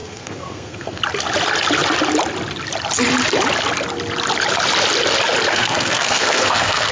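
A hooked smallmouth bass thrashing and splashing at the surface of the river beside a kayak. It starts about a second in and gets louder as the fish is drawn close. Before that there is only a faint trickle of river water.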